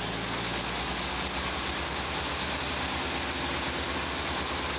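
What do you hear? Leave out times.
Diesel railcar engine running steadily while the train stands at a halt.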